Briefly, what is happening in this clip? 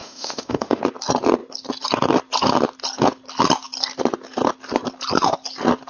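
Hard clear ice being bitten and chewed close to the microphone.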